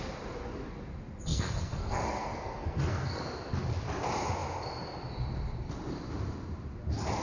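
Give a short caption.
Squash rally.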